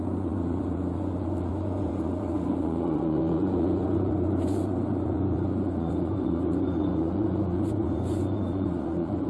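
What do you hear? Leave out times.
Steady low engine rumble that holds an even pitch, with a few faint clicks over it.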